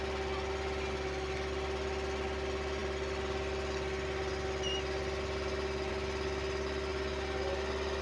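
Wooden boat's engine running steadily under way, an even drone that holds one pitch throughout.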